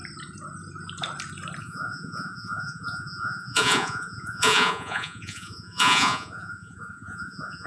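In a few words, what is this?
wok stirring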